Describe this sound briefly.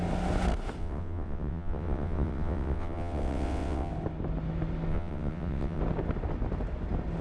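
BMW M240i's turbocharged 3.0-litre straight-six accelerating hard several times, its pitch rising through the revs and dropping back at each gear change or lift, over steady road and wind noise.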